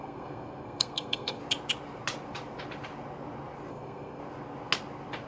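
A quick run of about eight sharp clicks, then a single louder click about four and a half seconds in, over a steady low hum.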